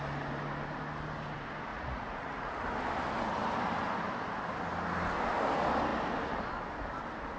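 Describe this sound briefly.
City road traffic: about five cars pass one after another on a multi-lane street, each tyre-and-engine rush swelling and fading over a steady background hum of traffic.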